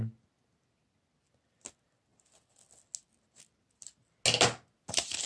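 Plastic shrink wrap being torn off a sealed phone box: a short rip a little over four seconds in, then dense crinkling and crackling of the plastic film.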